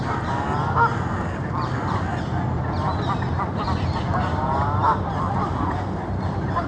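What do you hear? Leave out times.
A brood of ducklings peeping, many short high chirps overlapping without pause.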